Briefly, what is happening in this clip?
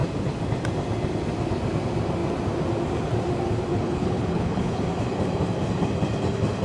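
Electric multiple-unit train running along the line, its wheels clacking over the rail joints.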